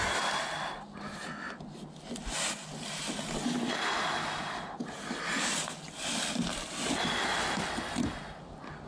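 A man breathing audibly close to the microphone, in soft swells about every two seconds, with a few light clicks and taps in between.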